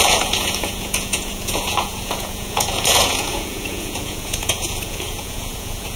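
A knife trimming thin pine splints at the rim of a woven basket bottom: a few short crisp clicks and scrapes, the strongest about two and a half seconds in, over a steady low hum.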